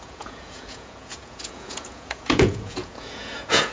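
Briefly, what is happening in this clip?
Cordless drill boring out a hole to 7/16 inch in a 3D-printed plastic upper control arm.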